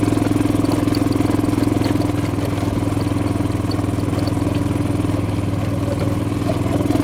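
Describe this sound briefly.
Motor scooter's small engine running steadily as it rides over a rough stony track, the note swelling and easing a little with the throttle.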